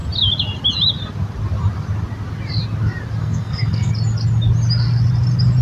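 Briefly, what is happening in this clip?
Small birds singing and chirping.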